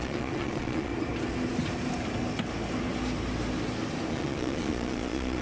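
Sport-fishing boat's engine running steadily: a constant drone with a steady hum.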